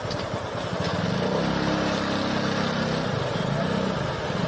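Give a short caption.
Small motor vehicle's engine running and revving, its pitch rising and falling, as it drives through floodwater over a steady wash of churning water.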